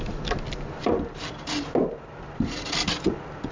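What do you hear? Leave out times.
A kitchen knife chopping on a cutting board in irregular knocks.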